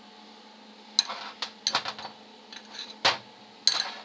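Metal parts being handled on a workbench: a run of irregular sharp metallic clinks and knocks, the loudest about three seconds in, over a low steady hum.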